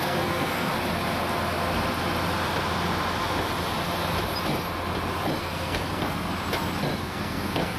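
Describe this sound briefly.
Passenger train coaches rolling past at close range: a steady rumble of steel wheels on the rails, with a low hum underneath.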